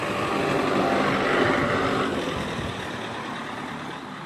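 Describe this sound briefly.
Electric commuter trains, among them a Seibu 20000 series set, passing at close range.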